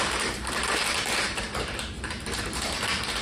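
A small candy packet being worked open by hand, its wrapper crinkling and crackling in quick little bursts.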